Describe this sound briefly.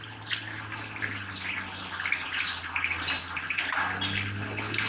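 Hands sloshing and splashing in shallow muddy water, with irregular small splashes and drips.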